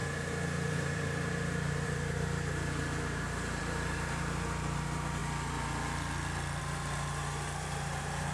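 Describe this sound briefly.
Small engine of a walk-behind stump grinder running steadily at an even speed.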